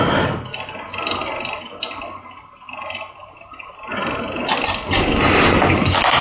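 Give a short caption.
Computer keyboard keystrokes.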